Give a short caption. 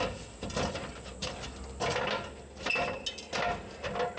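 Irregular knocks and clanks of a man climbing an aluminum extension ladder.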